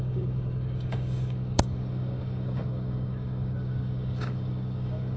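Fishing boat's engine running with a steady low hum, with one sharp knock about one and a half seconds in and a fainter tap a little over three and a half seconds in.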